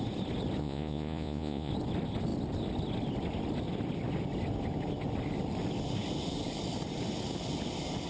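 Nissan GT-R cruising on a highway, heard through a low-mounted exterior camera: a loud, steady rush of wind buffeting and road noise that covers any clear engine note.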